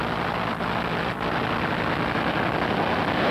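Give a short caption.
Nitromethane-fuelled top fuel dragster engines running loud through a tyre-spinning burnout.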